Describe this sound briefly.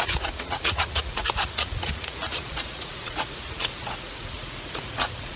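Short sawback teeth of a FiveJoy survival shovel's blade sawing back and forth across a dead wooden stick to cut a notch.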